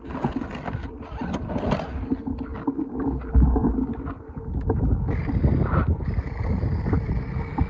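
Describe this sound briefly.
Child's battery-powered ride-on toy motorcycle driving over loose gravel: a small electric motor whining steadily under the crunch of its plastic wheels.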